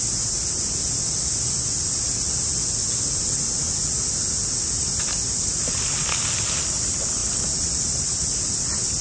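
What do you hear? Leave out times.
Steady, high-pitched chorus of insects droning without a break, over a low rumble of wind on the microphone.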